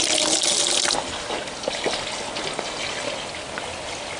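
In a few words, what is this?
hose water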